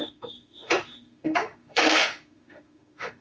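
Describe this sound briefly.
Clicks, knocks and a brief scrape of a plastic RC truck body being lifted off its chassis and handled.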